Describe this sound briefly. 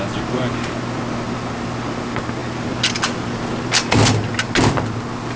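Steady low electric hum from a running motor, with scattered sharp knocks and clacks as hard candy rope and tools are handled on the worktable, about ten in the first two-thirds and none after.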